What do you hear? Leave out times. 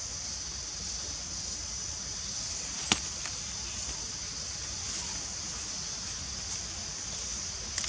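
Steady high-pitched drone of forest insects.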